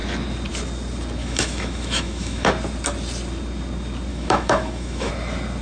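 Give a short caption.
Scattered light clicks and taps from an iPhone 6s screen assembly, with its metal shield plate, being handled and tipped on edge against a wooden tabletop. About eight short, sharp ticks, some in quick pairs.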